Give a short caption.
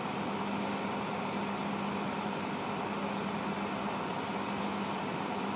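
Steady mechanical hum with a constant low drone, the sound of idling emergency vehicles and machinery.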